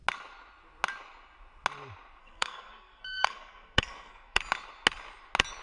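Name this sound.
pistol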